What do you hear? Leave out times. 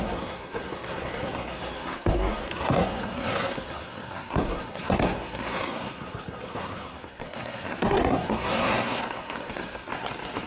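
Consumer fireworks going off.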